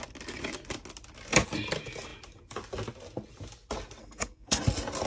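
Cardboard box and its packaging being handled as the contents are lifted out: irregular taps, clicks and rustles, with sharper knocks about one and a half seconds in and again near the end.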